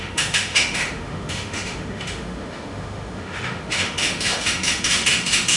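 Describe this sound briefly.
Wrench tightening an M5 nut on the bolt that holds a metal angle gusset to the leg, making sharp metallic clicks.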